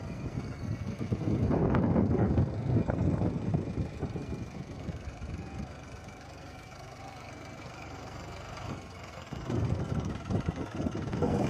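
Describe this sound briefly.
John Deere 5204 tractor's three-cylinder diesel engine running, rising and falling in repeated swells as it is revved to work the hydraulic tipper that lifts the trailer and dumps its load of sand.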